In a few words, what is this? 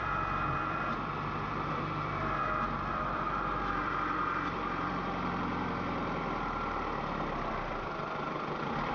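tractor engine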